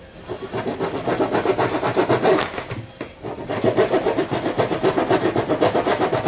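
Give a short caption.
A blunt kitchen knife sawing through the wall of a plastic 5-litre jug.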